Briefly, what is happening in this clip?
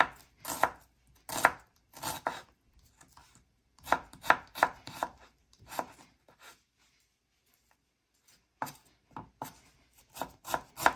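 Kitchen knife slicing shallots and garlic on a cutting board: runs of quick, even knife strokes broken by short pauses.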